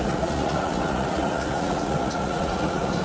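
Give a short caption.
Steady, loud background din of a busy street-food strip, a continuous blur of crowd and cooking or street noise, with a few faint clicks.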